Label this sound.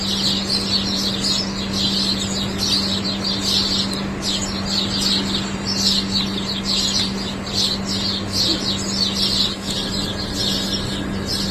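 birds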